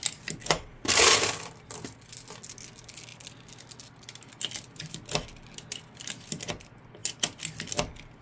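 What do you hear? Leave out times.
UpLULA magazine loader clicking as 9mm cartridges are pressed one after another into a Glock 17 magazine, with the brass rounds clinking against the loader and each other.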